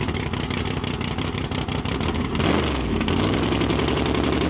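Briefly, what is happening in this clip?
Nitrous big-block V8 in a drag-racing pickup idling roughly through open exhaust dumps, revved up and down a few times.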